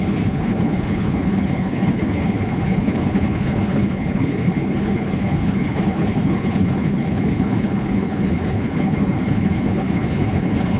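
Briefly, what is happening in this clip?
Steady cabin noise inside a Boeing 767-300 airliner descending on approach: a continuous rush of airflow and jet engine hum, with several steady whining tones and a few high ones slowly drifting in pitch.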